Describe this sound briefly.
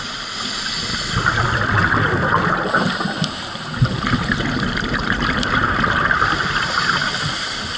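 Scuba divers breathing through their regulators underwater, heard muffled through the camera's waterproof housing.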